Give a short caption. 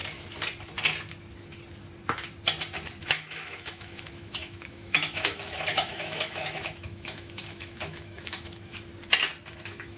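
Metallic clicking and clinking of a hand-turned socket wrench and steel bolts as the main bearing cap bolts are run down into a Ford 351 Cleveland V8 block. The clicks come in irregular clusters over a faint steady hum.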